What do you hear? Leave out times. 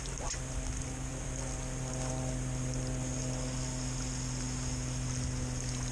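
Steady low motor drone, like an engine running.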